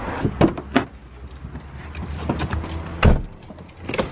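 Car door shut with a heavy thud about three seconds in, the loudest sound, after a couple of sharper clicks and knocks, over a low steady hum.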